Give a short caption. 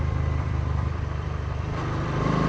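Royal Enfield Interceptor 650 parallel-twin engine on aftermarket exhausts, heard from the rider's seat while riding. It accelerates out of bends, its pitch climbing and breaking off at gear changes, and settles to a lower steady note when the throttle is rolled off between bursts.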